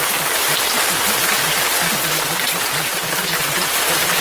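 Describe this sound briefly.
Steady rain: an even hiss with scattered faint drop ticks, over a faint low murmur. It is the masking track over buried subliminal affirmations.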